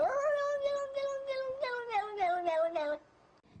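A domestic cat giving one long, drawn-out meow of about three seconds, steady at first and then sliding slowly down in pitch before it stops.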